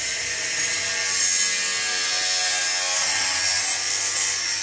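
Cordless brushless angle grinder cutting through steel with a thin metal-cutting disc: a loud, steady grinding hiss over the disc's whine, stopping sharply near the end as the disc comes out of the metal.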